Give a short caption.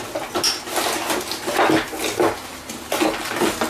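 Wooden and plastic marble-run pieces knocking and clacking as they are handled and fitted together, in irregular clusters of small clicks.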